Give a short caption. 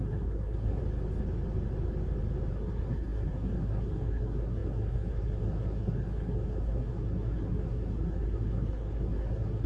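Running sound of an Isuzu Erga city bus (PDG-LV234N2) with its six-cylinder turbo-diesel, heard from on board as a steady low rumble of engine and road noise.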